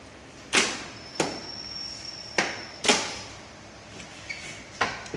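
Two-hand pneumatic high-frequency plastic welding press cycling: a series of short, sharp air hisses and clacks, about seven in all, as the press head moves. A steady high whine runs for about two seconds between the second and fifth bursts.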